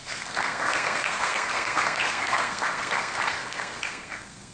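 A small audience applauding faintly. The clapping swells about half a second in and dies away near the end.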